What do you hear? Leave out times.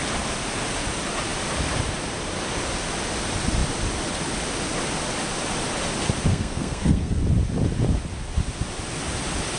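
Typhoon Haiyan's wind and heavy rain, a loud, steady rush of noise.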